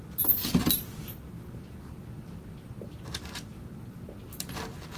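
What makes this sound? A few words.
dog tags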